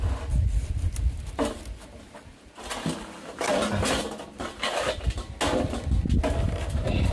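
Close-up bites and slurps of juicy watermelon flesh, a few separate sharp bites, the loudest about three and a half seconds in.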